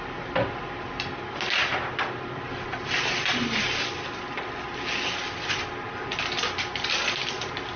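Handling noise from assembling flat-pack furniture: a large paper instruction sheet rustling as it is turned, with sharp clicks and knocks from small parts and a plastic screwdriver-bit case.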